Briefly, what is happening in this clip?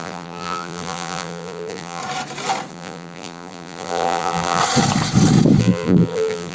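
Small children's wordless voices: short calls and a gliding squeal.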